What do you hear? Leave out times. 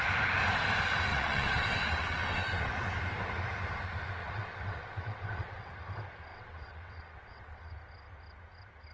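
An electric-hauled passenger train running past.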